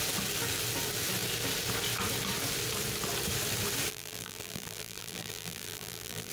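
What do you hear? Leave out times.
Sliced tomato and chopped onion sizzling in hot oil in a non-stick pan while a spatula stirs them, with scattered taps and scrapes of the spatula against the pan.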